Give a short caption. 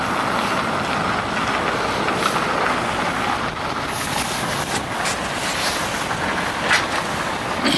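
Steady outdoor noise of a sheriff's patrol SUV's engine running.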